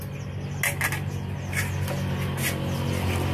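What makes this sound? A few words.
chopsticks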